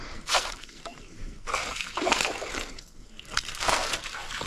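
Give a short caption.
Water splashing and sloshing in irregular bursts as a hooked smallmouth bass thrashes at the surface beside a kayak and a landing net is dipped in and lifted out of the water.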